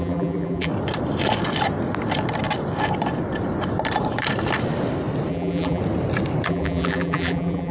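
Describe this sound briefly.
Steady rush of small waves on a beach, with many sharp crackles and clicks scattered through it.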